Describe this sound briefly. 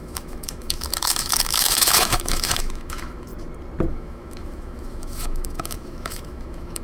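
A foil-wrapped trading card pack crinkling as it is handled.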